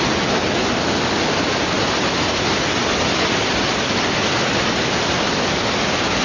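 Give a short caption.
Mountain waterfall pouring: a steady, unbroken rush of falling water.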